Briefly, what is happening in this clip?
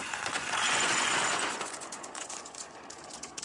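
Glass marbles rolling down a clear plastic tube and clattering onto a pegboard chute into a pile of other marbles. The dense rattling clicks swell and fade several times.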